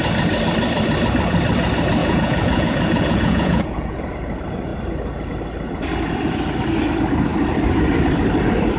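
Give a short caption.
Tractor engine and machinery running steadily.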